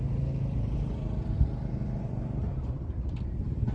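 Steady low rumble of outdoor background noise, with a single short thump about one and a half seconds in.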